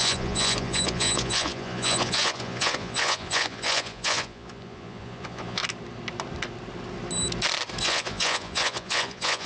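Cordless DeWalt impact driver driving screws into the brass flange of a garboard drain plug in a fiberglass hull, in short trigger pulses of rapid hammering, about three a second. The pulses come in two runs, one through the first half and another near the end. The screws are being run in snug, not yet tightened.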